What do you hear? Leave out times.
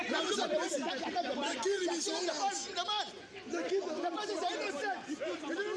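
Several people talking over one another at once, loud and indistinct, with no single voice standing out.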